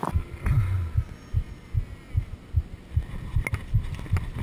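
The electric motor and propeller of an RC plane, heard from its onboard camera, cut off abruptly just after the start as the throttle is closed. After that come irregular low thumps about twice a second and a single sharp click near the end.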